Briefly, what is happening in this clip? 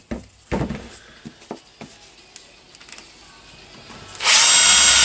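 Cordless drill-driver running in bursts as it drives the housing bolts of a rotary hammer.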